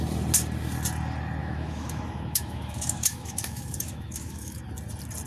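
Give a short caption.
A steady low engine hum that slowly fades, with scattered clicks and rustles from the camera being handled among the bean plants.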